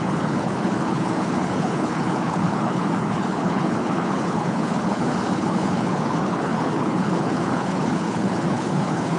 Avro Way
Cars, tree leafs